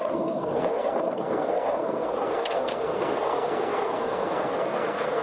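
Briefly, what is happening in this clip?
Skateboard wheels rolling steadily over pavement, a continuous gritty roll.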